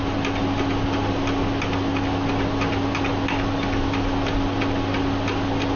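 A small screw being driven into a 3D-printed plastic filament buffer, going in tight, with faint irregular clicks and ticks and one louder click about three and a half seconds in. A steady low hum runs underneath.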